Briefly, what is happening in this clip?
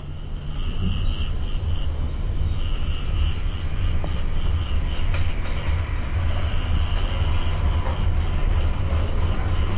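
Crickets chirping in a steady, high, pulsing drone.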